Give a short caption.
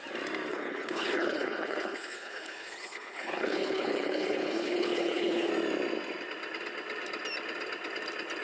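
Simulated engine sound from a SENSE Innovations ESS-One+ sound module in an Axial SCX10 RC crawler, played through the model's onboard speaker, its note rising and settling as the throttle changes.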